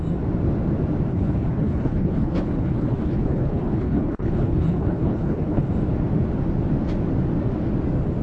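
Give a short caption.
Airliner cabin noise.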